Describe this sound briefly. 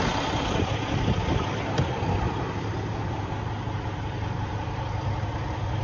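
Diesel engine of a 2018 Kenworth T680 semi-truck idling steadily.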